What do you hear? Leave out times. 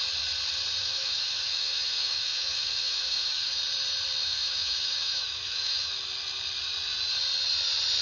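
Homemade remote-control model tractor's electric drive motor whining steadily as it pulls a cultivator through sand on a freshly fitted battery.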